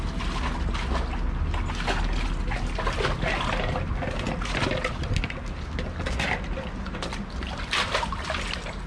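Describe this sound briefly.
Water splashing and sloshing in a galvanized metal stock tank as a large dog plunges its head and a front paw in after a toy. The splashes come irregularly.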